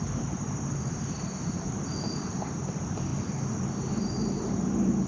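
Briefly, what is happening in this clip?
Insects calling.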